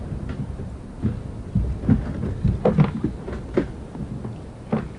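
Irregular knocks and thumps on a plastic fishing kayak as the landing net holding two lingcod and the fishing gear are handled, over a low wind rumble on the microphone.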